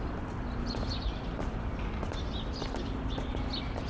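Footsteps going down stone steps: sharp clicks at an even walking pace, about three every two seconds. Small birds chirp in the background.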